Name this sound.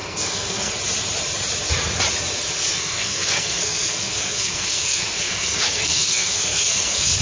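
hiss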